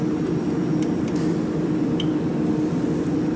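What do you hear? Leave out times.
Laser machine's cooling fans humming steadily, with scattered light clicks of a hex key and small metal parts being handled on the laser cavity.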